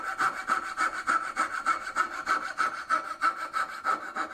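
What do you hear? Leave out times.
Fret saw with a very fine blade cutting out the waste between dovetail tails, in quick, even strokes.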